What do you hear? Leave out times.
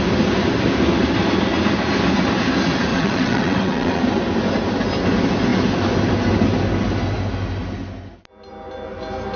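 Freight train rolling past, covered hopper cars rumbling and clicking over the rail joints. After a sudden cut, a Union Pacific diesel locomotive approaches and sounds its air horn in one long chord.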